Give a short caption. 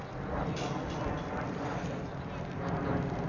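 Indistinct voices of children and adults calling across an outdoor football pitch.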